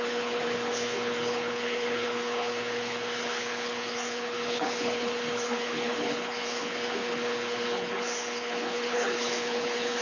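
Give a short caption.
A steady machine hum made of several fixed tones.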